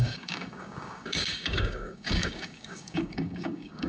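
Scattered clicks, taps and light knocks of wiring connectors, cables and hoses being pulled and handled by hand around a snowmobile's carburetors. The sharpest click comes about one and a half seconds in.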